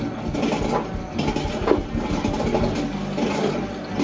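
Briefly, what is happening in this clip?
Barnes No. 5 velocipede lathe, foot-pedalled, running steadily while its tool bit cuts a spinning brass workpiece: a rhythmic mechanical clatter from the treadle-driven works.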